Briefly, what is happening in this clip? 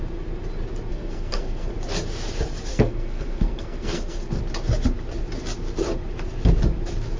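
Corrugated cardboard case opened by hand: the flaps are folded back and the boxes inside shifted, giving scattered scrapes, rustles and knocks over a steady low hum.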